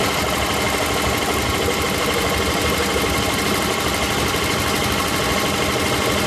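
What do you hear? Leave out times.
Multi-needle embroidery machine stitching lettering into a football boot.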